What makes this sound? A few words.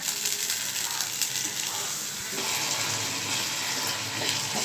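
frying food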